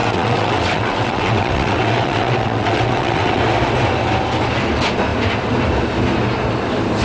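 Blackpool Balloon double-deck electric tram running along the track, heard from inside the saloon: a steady rumble of wheels and running gear, with a few sharp clicks spaced about two seconds apart.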